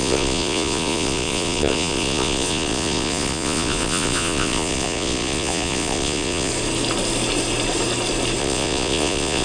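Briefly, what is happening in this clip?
Water running steadily in a bathroom.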